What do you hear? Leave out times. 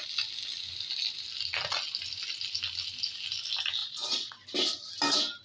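Small dhela fish frying in oil in a pan: steady sizzling, with scattered clicks of a metal spatula against the pan.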